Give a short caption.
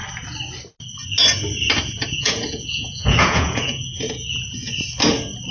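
A few sharp clicks and taps as hands work a bolt and fitting under a motorcycle, over the steady pulsing chirp of crickets.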